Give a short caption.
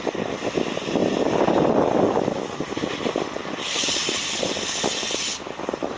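Narrow-gauge steam locomotives working a passenger train, a dense rushing run of exhaust beats.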